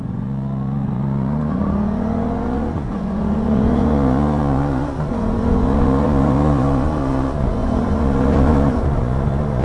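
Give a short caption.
Aprilia Tuono 660's parallel-twin engine on the move. It revs.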